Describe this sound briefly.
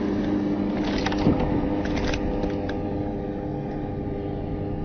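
A steady engine drone from a passing motor, an even hum that slowly fades a little.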